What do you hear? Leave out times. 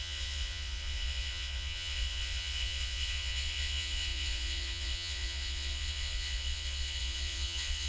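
Bandsaw running steadily with a low motor hum while its blade cuts through the wooden mandolin neck in one slow, continuous cut for a dovetail pin.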